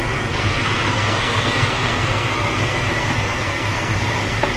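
Steady rush of airflow over a glider's canopy in flight, heard inside the cockpit, with a low steady hum under it and a faint steady high tone.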